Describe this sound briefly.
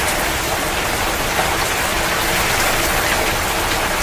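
Steady rain falling, an even dense patter of drops, with now and then a single sharper drop striking close by.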